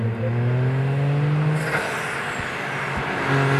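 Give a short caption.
Toyota GR Yaris 1.6-litre turbocharged three-cylinder engine pulling hard through the gears, running through an Eventuri carbon intake and a Bastuck non-resonated, non-valved exhaust with the particulate filter removed. The engine note climbs with each pull and drops at each upshift, over and over.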